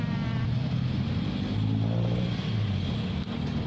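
Street traffic with a motor vehicle engine running close by: a steady low engine hum.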